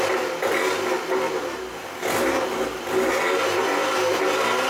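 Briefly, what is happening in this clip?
Volkswagen Golf Mk3 GTI engine on its stock exhaust, heard at the tailpipe, revved in repeated quick blips.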